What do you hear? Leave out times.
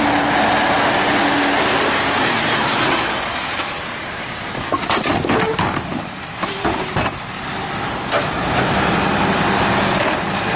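Hino-chassis New Way mini rear-load garbage truck running with a steady hum.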